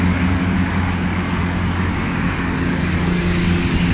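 Steady hum of road traffic from a busy road close by, with a low engine drone under it.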